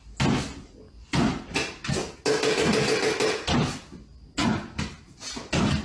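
A series of short knocks and clatters, about a dozen spread out irregularly, with a quick rattle about two and a half seconds in that lasts about a second.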